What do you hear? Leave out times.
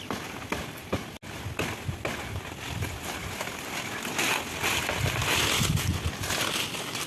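A machete chopping at a banana plant.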